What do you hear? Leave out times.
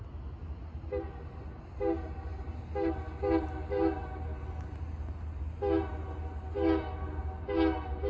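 Union Pacific diesel locomotive's multi-chime air horn played as a horn show: many short, rapid blasts, some in quick runs, over the steady low rumble of the approaching locomotive.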